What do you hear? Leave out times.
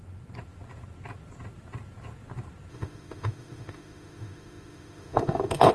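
Small steel engine-governor parts and tools clicking and ticking lightly as they are picked over on a workbench.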